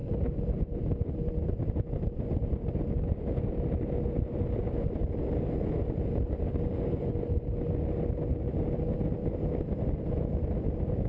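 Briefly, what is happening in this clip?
1984 BMW R100RS's air-cooled boxer twin running steadily at freeway cruising speed, heard under heavy wind and road rush on the helmet-less GoPro microphone, with a steady droning tone throughout.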